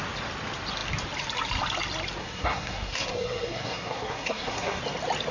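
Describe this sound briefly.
Raw shrimp being washed by hand in water in a stainless steel bowl: water sloshing and trickling, with scattered light clicks as the shrimp are handled and lifted out dripping.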